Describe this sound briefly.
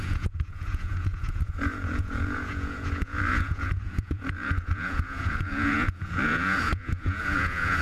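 2013 Suzuki RM-Z250's single-cylinder four-stroke engine revving up and down again and again as the dirt bike is ridden hard around a motocross track, heard from the rider's helmet camera. Frequent knocks and jolts from the rough ground.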